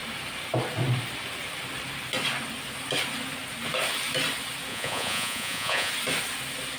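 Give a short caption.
A metal spatula scraping and knocking against an aluminium wok as cubed bottle gourd is stirred into sizzling sautéed pork and tomato.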